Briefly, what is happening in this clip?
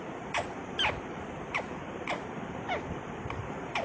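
Indian ringneck parakeet calling.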